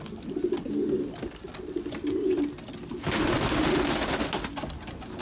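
Pigeons cooing in low, repeated phrases, with a brief rustle of a pigeon flapping its wings about three seconds in.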